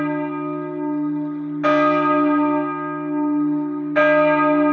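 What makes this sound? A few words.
church bell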